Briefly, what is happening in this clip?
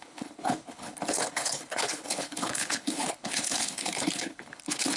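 Cardboard toy box being opened by hand: flaps pulled and torn open, with irregular scrapes, taps and rustles of cardboard and packaging.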